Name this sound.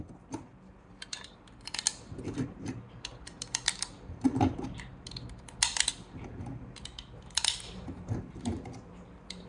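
pistol magazine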